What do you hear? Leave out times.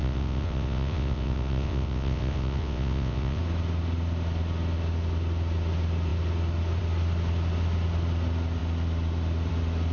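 Cessna 150's Continental O-200 engine and propeller droning steadily in flight, heard inside the cockpit.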